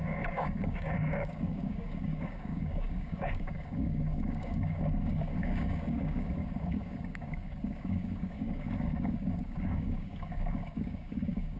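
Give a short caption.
Water sloshing and splashing against the hull and outriggers of a Hobie Tandem Island sailing kayak in choppy sea, with wind rumbling on the microphone and scattered knocks and clicks of gear.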